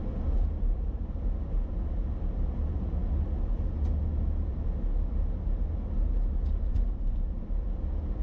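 Steady low rumble of a car on the move, engine and road noise heard from inside the cabin, with a few faint clicks.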